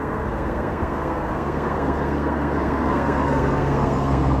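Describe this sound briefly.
Engine of a passing vehicle.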